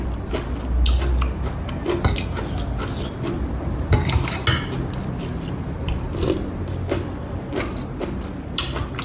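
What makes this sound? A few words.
cutlery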